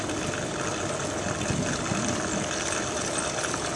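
Steady rushing noise of a moving recumbent bicycle ride: wind buffeting the camera's microphone, mixed with road and drivetrain noise, and a few faint ticks.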